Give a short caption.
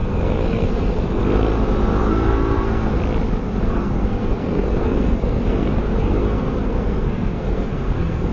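Motorcycle engine running under way, with heavy wind rush on the helmet-mounted microphone. The engine pitch rises and falls a few times as the throttle is worked.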